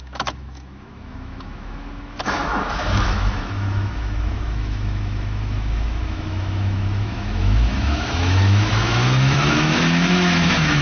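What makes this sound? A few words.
car engine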